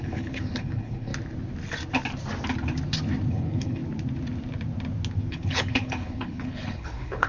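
Hands working paper and tape on a desk: scattered light rustles, scratches and small clicks as backing strips are peeled off double-sided tape and the kraft-paper cover is pressed down and smoothed. A low steady hum underneath drops away near the end.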